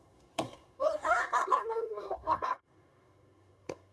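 A thrown, paint-dipped fluffy ball hits the wooden shed once with a sharp smack about half a second in. Children's voices follow for a couple of seconds, and there is a short click near the end.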